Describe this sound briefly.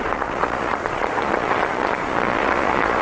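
Audience applauding.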